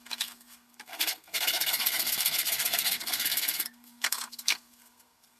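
A small electric power tool runs for about two seconds, starting about one and a half seconds in and cutting off abruptly. A few sharp taps and clicks of tools being handled on the bench come before and after it.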